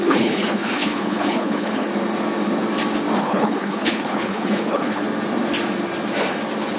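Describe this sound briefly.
Indoor room tone: a steady hum, with a few light clicks and knocks scattered through it.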